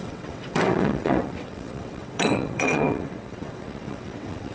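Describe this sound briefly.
Heavy glass mugs set down one after another on an aluminium tray.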